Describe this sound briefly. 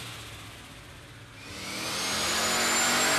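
Turbocharged 403 cubic-inch stroker LS V8 (cast iron LQ9 block, 88 mm turbo) doing repeated full-throttle pulls on a chassis dyno.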